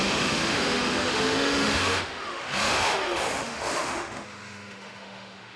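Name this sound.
race car engine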